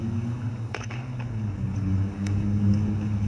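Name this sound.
softball catch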